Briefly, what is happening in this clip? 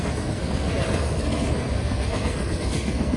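Freight cars of a Norfolk Southern train rolling by: a steady, loud rumble of steel wheels on rail, with clacks as the wheel sets cross the rail joints and the crossing.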